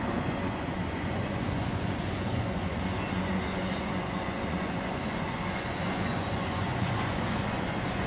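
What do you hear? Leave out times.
Double-stack intermodal freight train's loaded well cars rolling past.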